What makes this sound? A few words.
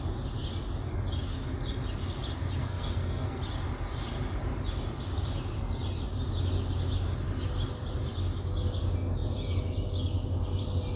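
birds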